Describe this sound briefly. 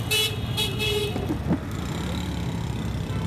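Street traffic: a motor vehicle running steadily.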